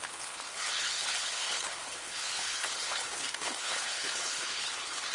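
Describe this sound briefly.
Steady rain falling.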